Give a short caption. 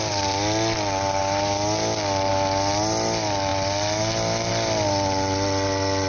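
Small two-stroke petrol brushcutter engine running, its speed rising and falling over and over as the throttle is worked.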